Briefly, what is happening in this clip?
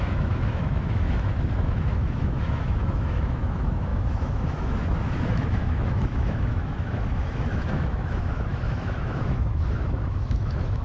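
Wind buffeting the microphone of a camera riding on a moving bicycle: a steady, loud, low rush with no clear tones or knocks.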